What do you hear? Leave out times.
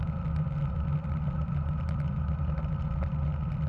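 Steady road and wind noise picked up by a handlebar-mounted camera on a road bike rolling along asphalt: tyre rumble and vibration through the mount mixed with wind rushing over the microphone, unchanging throughout.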